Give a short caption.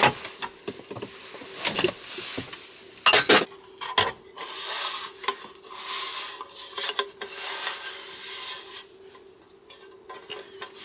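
Dishes and utensils being handled: rubbing and scraping with light clinks and a few sharper knocks.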